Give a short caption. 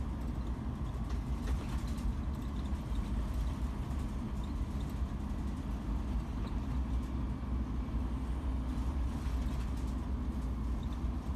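Inside a Scania N230UB OmniCity single-deck bus on the move: the diesel engine's steady low drone mixed with road and body noise.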